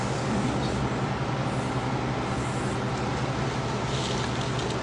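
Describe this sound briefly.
A steady low hum under an even hiss, with a few faint ticks.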